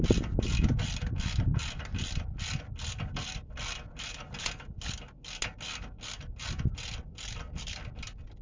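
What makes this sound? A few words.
ratchet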